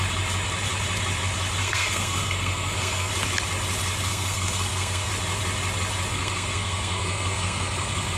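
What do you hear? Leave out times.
Irrigation pump motor running steadily, with a constant low hum.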